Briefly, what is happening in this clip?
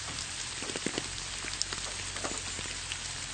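Steady rain falling on a wet asphalt road and fallen leaves: an even hiss dotted with many separate close drop hits.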